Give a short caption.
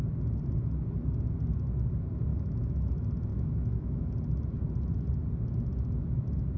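Cabin noise inside an Airbus A330-200 airliner on approach, with the flaps extended: the engines and the air rushing past the fuselage make a loud, steady, low-pitched noise.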